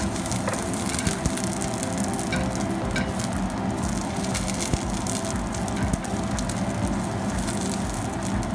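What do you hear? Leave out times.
Sliced garlic frying in hot oil in a stainless steel skillet: a steady sizzle full of small crackles and pops, with a silicone spatula stirring the slices.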